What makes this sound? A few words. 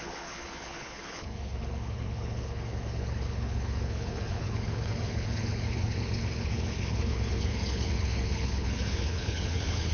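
diesel locomotive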